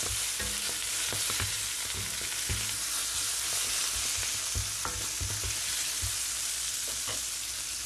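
Chopped onion and spinach sizzling in butter in a non-stick frying pan, with a wooden spatula stirring and scraping, knocking on the pan every second or so. The stirring stops near the end while the frying hiss goes on.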